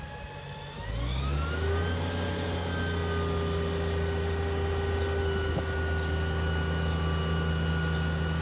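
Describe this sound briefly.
Kalmar C100 propane forklift engine running with a whine that rises and falls.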